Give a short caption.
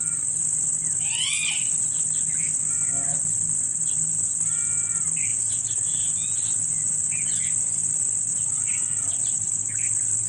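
Steady high-pitched drone of insects in chorus.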